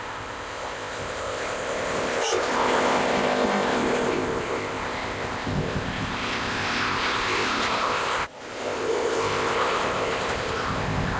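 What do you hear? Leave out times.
Scania truck on the move.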